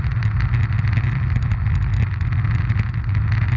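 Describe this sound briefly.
Roller-ski wheels rolling over coarse asphalt, heard through a camera mounted on the ski: a loud, steady rumble with many small clicks.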